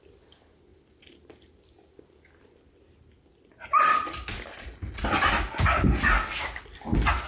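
A dog gives one sudden, sharp bark about four seconds in, then a noisier run of barking and vocalising that lasts about three seconds.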